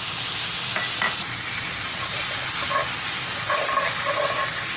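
Hot pan sizzling as lemon juice goes in over parsley, garlic and oregano in rendered chicken fat. Two sharp clicks come about half a second in, then a wooden spoon stirs and scrapes across the pan bottom.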